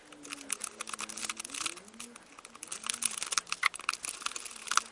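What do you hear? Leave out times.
Small plastic stirrer scraping and tapping in the plastic compartments of a mould tray, mixing gummy mix.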